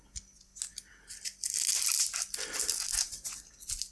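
Hands handling small bicycle parts: light clicks and taps, then a sharp rustling scrape about two seconds in that trails off into softer rustling.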